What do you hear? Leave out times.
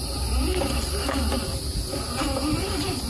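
Axial SCX10 II rock crawler's Holmes Hobbies Crawlmaster brushed motor whining, its pitch rising and falling with the throttle as the truck crawls over rocks. There are a few sharp clicks, and a steady insect drone behind.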